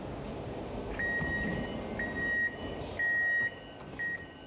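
Hyundai Rotem MRT train door chime: four high beeps about a second apart, the last one shorter, over the steady rumble of the train.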